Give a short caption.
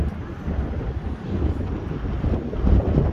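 Wind buffeting the microphone in uneven gusts, a low rumbling noise that swells and fades.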